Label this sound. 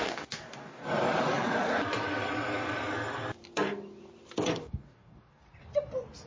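gas torch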